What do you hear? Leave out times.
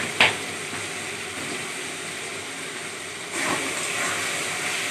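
Tomato-and-spice masala frying in an aluminium kadai on a gas burner: a steady sizzle.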